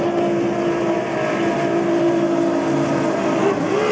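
Outboard engines of racing powerboats running at full speed as the boats pass close by, a steady high engine note whose pitch rises near the end.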